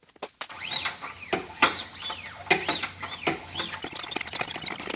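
A Wicked Edge Gen 3 Pro sharpener's abrasive arms being stroked along a folding knife's edge, each stroke a short scrape rising and falling in pitch, about one or two a second, while the secondary bevel is polished toward a mirror finish. A few faint clicks of handling come before the strokes begin.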